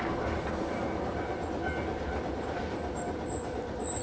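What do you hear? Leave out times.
Hankai Tramway Mo161-type tram running, heard from inside the car. Its nose-suspended traction motors and gears give a steady whine, and the wheels click over rail joints.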